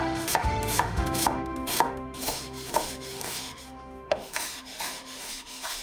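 Chef's knife chopping red onion on a wooden cutting board. The knife strikes come quickly at first, then slow to spaced single cuts about two a second.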